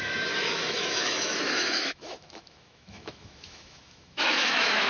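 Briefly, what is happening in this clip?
Two loud bursts of jet-engine rush, each cut off abruptly.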